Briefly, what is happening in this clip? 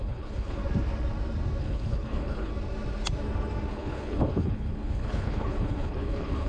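Wind rushing over the handlebar camera's microphone on a moving fat-tire e-bike, with a low rumble and a steady hum from the bike's motor and tyres as it rolls along.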